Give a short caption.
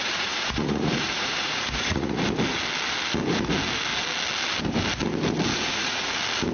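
Close-range fireworks: a ground-level firework cake firing shot after shot in a steady, regular rhythm of low thumps, with sharp crackles and bangs over a continuous loud hiss.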